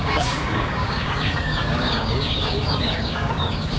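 Chickens clucking and calling over one another, a dense run of short high calls several times a second.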